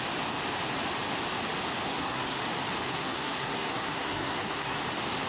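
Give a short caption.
Several waterfalls pouring over rock cascades into pools: a steady, unbroken rush of falling water.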